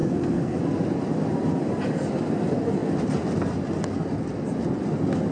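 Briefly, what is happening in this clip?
Cabin noise of an Airbus A320 on its landing rollout: a steady low rumble of the wheels on the runway and rushing air over the wing, with a few faint ticks.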